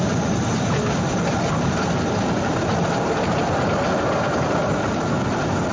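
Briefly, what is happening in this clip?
Small 2-foot-gauge electric locomotive running steadily along the track, heard from its cab: an even running rumble of motor and wheels on the rails with a steady whine over it.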